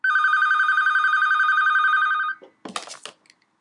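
A telephone ringing: one trilling ring lasting a little over two seconds, cut off, then a short clatter as the receiver is picked up.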